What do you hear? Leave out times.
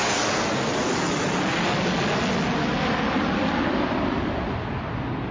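Jet aircraft flying past.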